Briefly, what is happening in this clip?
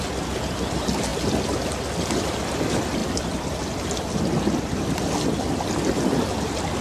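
Steady rush and low rumble of a large container ship passing close by, its bow wave and wash mixed with wind on the microphone.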